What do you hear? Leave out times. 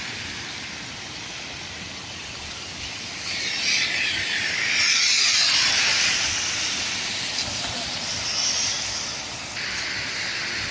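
Cars driving along a flooded street, their tyres swishing through standing floodwater over a steady wash of water noise.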